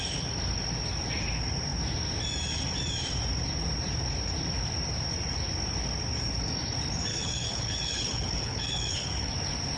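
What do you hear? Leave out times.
Insects trilling in one steady, unbroken high note.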